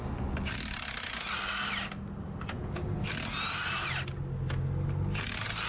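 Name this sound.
power tool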